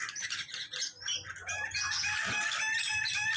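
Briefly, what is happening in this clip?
Many caged birds of mixed species in an aviary chirping and calling at once, a dense chatter of overlapping high chirps and calls.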